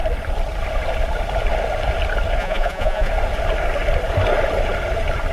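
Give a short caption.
Muffled underwater sound from a camera held just below the sea surface: water sloshing and gurgling over a steady hum.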